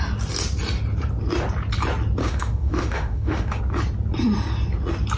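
Close-miked chewing of a crisp green vegetable stalk, a dense run of small crunching clicks, with a soft hum or two of enjoyment.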